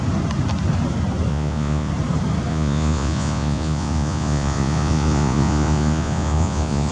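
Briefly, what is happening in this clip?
Steady low rumble and hiss of a Boeing 737-800 and its pushback tug on the apron, heard from across the airfield, with no distinct events.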